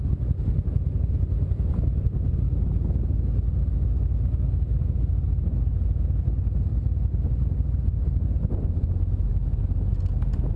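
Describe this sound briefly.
Powerboat engine running steadily at low speed, a deep, even rumble that holds without revving.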